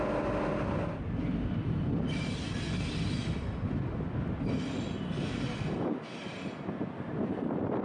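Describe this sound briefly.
A diesel train running on the rails.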